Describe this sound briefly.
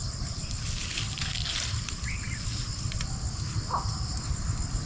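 Insect chorus, a steady high trilling, over a low rumble.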